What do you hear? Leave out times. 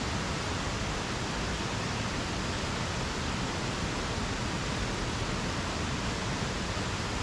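Steady rushing of a fast-flowing river, an even noise that holds the same level throughout.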